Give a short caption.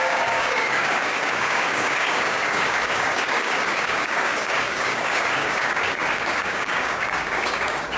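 Live audience applauding and cheering.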